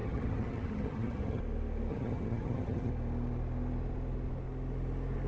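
Motorcycle engine running steadily while riding in traffic, with wind and road noise; the engine's note shifts about halfway through.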